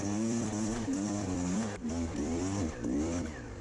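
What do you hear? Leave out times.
Dirt bike engines running.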